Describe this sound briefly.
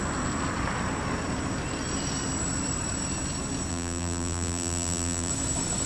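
Small quadrocopter's electric motors and propellers buzzing overhead.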